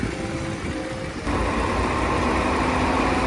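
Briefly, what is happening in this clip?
Mercedes-Benz CLS 350 (C219) 3.5-litre V6 idling.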